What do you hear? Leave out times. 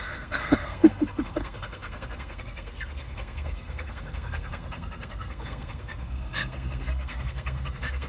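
A dog panting.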